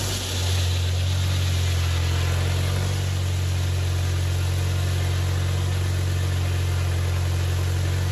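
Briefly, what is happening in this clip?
Straight-piped Farmall Super M four-cylinder engine driving a sawmill.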